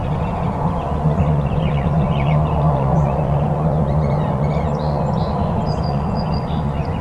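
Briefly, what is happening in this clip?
Songbirds chirping and singing in short scattered phrases over a steady low hum.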